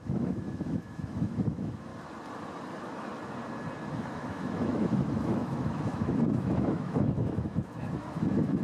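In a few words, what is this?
steam locomotive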